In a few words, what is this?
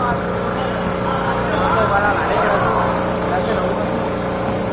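crowd voices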